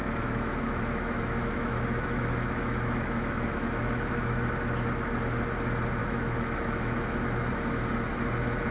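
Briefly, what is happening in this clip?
Large mining diesel engines, a hydraulic excavator and a CAT 777D haul truck, running steadily under load with a constant deep hum.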